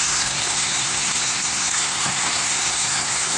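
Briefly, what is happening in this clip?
Fish fillets sizzling in oil in a nonstick frying pan, a steady hiss with a few light clicks of metal tongs.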